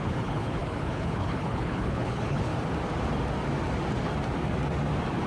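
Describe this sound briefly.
Steady background ambience of a large indoor hall: an even low rumble and hiss with a faint hum underneath, no distinct events.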